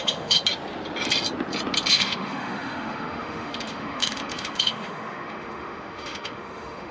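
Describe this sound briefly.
Light metal clinks and scrapes of galvanised V-bolts and a steel chimney bracket being handled and fitted.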